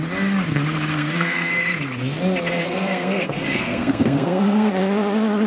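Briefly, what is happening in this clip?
Rally cars racing flat out on a gravel stage, one after another.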